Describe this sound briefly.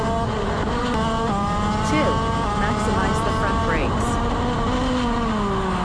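KZ shifter kart's 125 cc two-stroke engine pulling hard from a launch.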